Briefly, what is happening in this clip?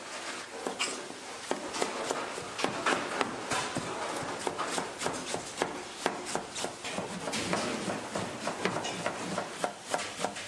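Chef's knife chopping shredded cabbage on a plastic cutting board: a rapid, steady run of blade strokes knocking on the board.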